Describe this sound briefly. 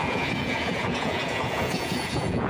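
Bangladesh Railway intercity passenger coaches rolling past close by, their wheels clattering and rumbling on the rails.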